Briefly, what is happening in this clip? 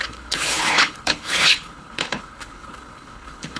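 A sheet of origami paper being folded and creased by hand.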